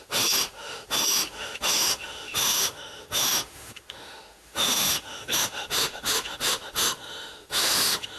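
A man blowing repeated sharp puffs of breath onto a small wooden thaumatrope to set it spinning. About six puffs come a little under a second apart, then a short pause, a quick run of shorter puffs, and three more strong ones.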